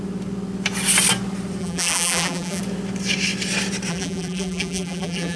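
A plastic CD jewel case and its paper insert booklet being handled: two short scraping rustles about a second apart, the second louder, then softer paper rustling as the booklet is taken out and unfolded.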